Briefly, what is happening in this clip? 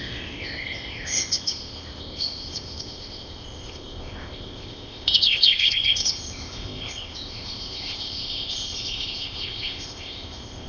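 Several birds singing and calling at once, a steady run of short chirps and trills.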